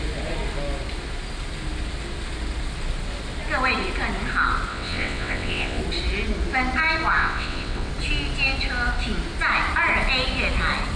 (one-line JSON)
{"title": "Toucheng Station, Taiwan - On the platform", "date": "2013-11-07 14:59:00", "description": "On the platform waiting for the train, Station broadcast messages, Train station, Binaural recordings, Zoom H4n+ Soundman OKM II", "latitude": "24.86", "longitude": "121.82", "altitude": "8", "timezone": "Asia/Taipei"}